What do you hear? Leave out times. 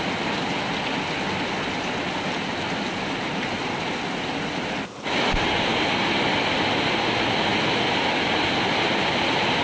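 Heavy rain pouring down, a steady even hiss of water on leaves and hard surfaces.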